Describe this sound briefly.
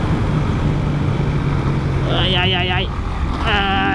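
Motorcycle engine running steadily at cruising speed, with road and wind noise on the microphone.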